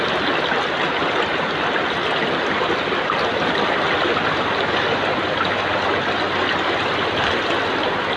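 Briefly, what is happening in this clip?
Small stream flowing, a steady rush of water.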